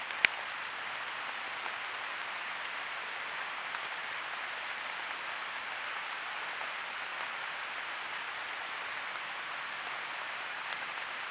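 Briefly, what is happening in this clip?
Steady hiss from a trail camera's microphone, with three short sharp ticks along the way, the last one the loudest.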